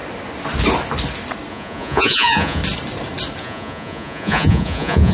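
A West Highland white terrier and a bulldog playing rough: short bursts of barking, with a high wavering whimper about two seconds in and a quick run of barks near the end.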